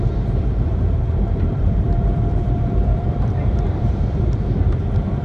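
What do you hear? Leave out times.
MAN NL 283 articulated diesel city bus driving, heard from inside the passenger cabin: a steady low rumble of engine and road, with a faint steady whine held over it.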